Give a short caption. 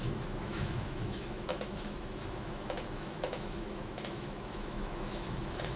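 About seven sharp, short clicks at a computer, irregularly spaced and some in quick pairs, over a steady low hum.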